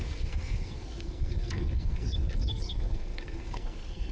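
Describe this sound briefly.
Water sloshing and lapping around a landing-net camera held partly under the surface, heard as a muffled low rumble.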